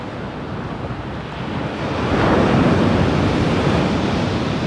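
Rough, stormy surf breaking and surging on a shingle beach, swelling about two seconds in and then easing, with wind buffeting the microphone.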